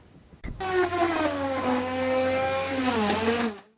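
A power tool's electric motor running at speed, starting abruptly about a second in, its pitch sagging slightly and then dropping as it winds down before cutting off suddenly.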